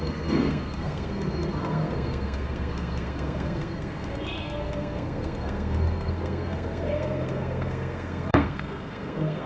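Steady low hum of background noise with faint voices in the background and a thin high whine that stops about three-quarters of the way through. A single sharp click comes near the end.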